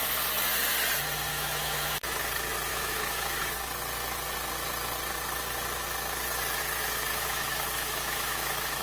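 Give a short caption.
Belt grinder running steadily, its abrasive belt grinding a steel knife blade with a constant motor hum under a grinding hiss.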